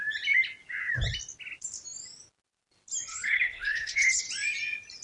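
Songbird chirping and singing in quick runs of short, gliding high notes, with a brief pause about two seconds in.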